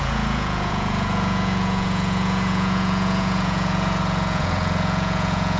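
Small Briggs & Stratton four-stroke outboard motor running steadily just after starting, its note changing slightly about four and a half seconds in. It is running properly again after a new fuel pump (the old one had a leaking diaphragm) and a carburettor cleaning.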